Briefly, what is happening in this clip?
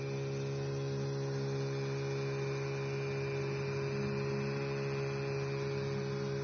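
Small DC motor running steadily, spinning a propeller cut from wooden craft sticks: an even electric whir over a steady low hum.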